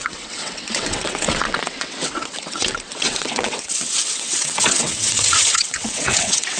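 Mountain bike going down rough, debris-strewn ground: a busy, irregular run of crunches, clicks and rattles from tyres, frame and loose debris.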